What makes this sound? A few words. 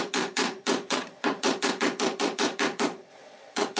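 tapping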